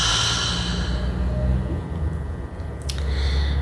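A woman's deep exhale out through the mouth, a breathy sigh that fades away over the first second or so: the release of a deep breath in a breathing exercise. A single small click about three seconds in.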